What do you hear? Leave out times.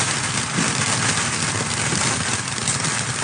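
Black Cat Medusa firework fountain burning with a steady rushing hiss and scattered crackling pops.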